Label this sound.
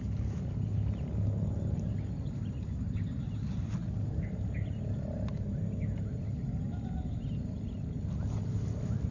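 monkey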